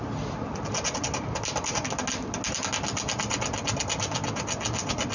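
Eurasian red squirrel gnawing and chewing its food: a fast, even run of faint crunching clicks, about ten a second, starting about half a second in.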